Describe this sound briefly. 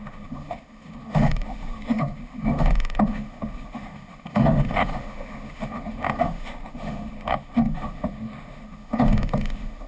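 Water rushing and splashing past a six-person outrigger canoe's hull and outrigger float as the crew paddles.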